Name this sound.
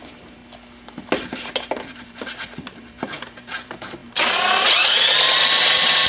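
drill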